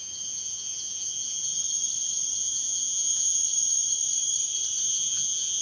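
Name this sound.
insects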